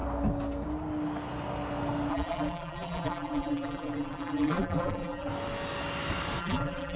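Rollback tow truck's hydraulic winch running as the disabled pickup is pulled up the bed on wheel skates, with a steady whine that drops out and comes back as the controls are worked. A sharp metallic clank comes about two-thirds of the way through.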